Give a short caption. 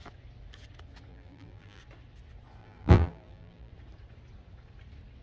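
A few light clicks of a hand wire crimper squeezing crimp connectors onto wire ends.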